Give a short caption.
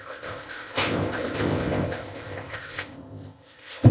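Steel wool scrubbing greasy sheet metal inside a gas stove, in bouts of rough rubbing strokes with short pauses between them.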